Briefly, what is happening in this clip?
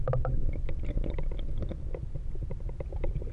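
Water heard through a microphone held underwater in a shallow mangrove channel: a muffled low rumble and gurgling.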